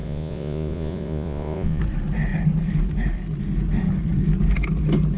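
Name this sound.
wind noise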